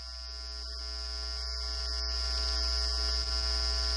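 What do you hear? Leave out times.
Loud electrical hum and buzz on the recording.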